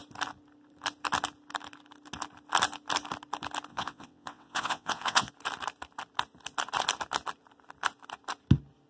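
MF3RS3 M 3x3 speedcube, freshly set up with silicone lube on its corners, being turned by hand: quick runs of plastic clicks and clacks as the layers turn, in bursts with short pauses. One low thump near the end.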